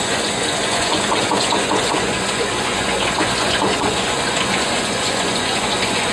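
Water running steadily from a tap, with a few light clicks about a half to one and a half seconds in.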